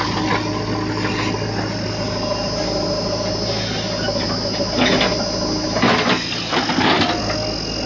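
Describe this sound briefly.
JCB 3DX backhoe loader's diesel engine running steadily while the hydraulics work the backhoe arm, with a constant high whine over it. Several sharp knocks and clunks come from the bucket digging into the soil and swinging its load.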